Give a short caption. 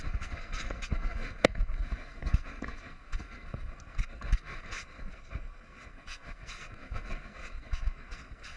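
Handling noise from a moving GoPro camera: a dense, irregular run of knocks, clicks and rubbing over a steady rumble.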